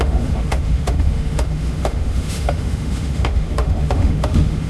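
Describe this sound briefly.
Meat cleaver chopping crispy roast pork on a round chopping block.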